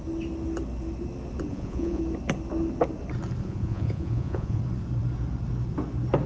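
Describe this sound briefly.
A metal fork clinking against a ceramic plate with a few sharp clicks while spearing food, over a low steady hum of room noise.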